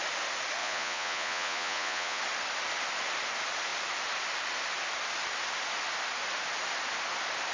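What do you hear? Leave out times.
Heavy rain pouring steadily onto pavement, a dense, even hiss that does not let up.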